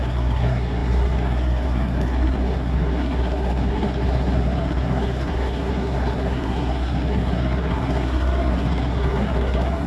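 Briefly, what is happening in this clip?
Diesel farm tractor engine running steadily under load as it pulls a trailer heavily loaded with sugarcane.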